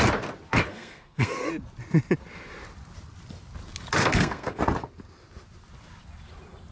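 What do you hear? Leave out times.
Knocks and thunks from cover objects being knocked on and handled.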